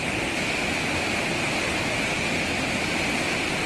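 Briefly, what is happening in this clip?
Whitewater river rapids rushing over rocks, a steady, unchanging rush of water.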